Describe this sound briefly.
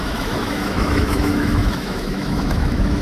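Wind rushing over the microphone beside a choppy, whitecapped sea, with a faint steady low hum underneath.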